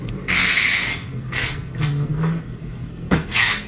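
Several short bursts of rustling handling noise and a single sharp click a little past three seconds in, over a steady low hum.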